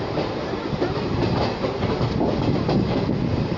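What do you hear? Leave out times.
Passenger train coach running along the track, heard from its open door: a steady rumble with wheels clattering over rail joints in irregular clicks.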